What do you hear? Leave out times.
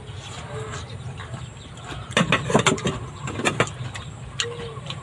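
Eating sounds at a meal of noodles and greens.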